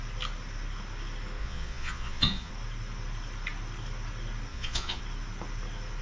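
Crispy pata (deep-fried pork knuckle) being pulled apart by hand: a few scattered crackles and clicks from the crisp skin and meat, with one louder knock about two and a half seconds in. A steady low hum runs underneath.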